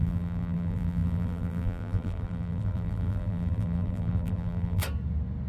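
Steady low machinery hum, with one sharp click about five seconds in: the IDEC plug-in control relay dropping out after the alarm reset, which re-enables the fan's VFD drive.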